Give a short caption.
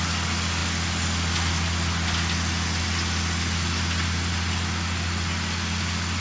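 Farmall 1066 tractor engine running at steady speed while mowing, a constant low drone that fades slightly as the tractor moves away.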